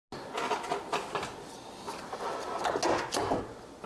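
Clicks and knocks of hand tools and metal parts being handled, with a cluster of sharp clacks about three seconds in.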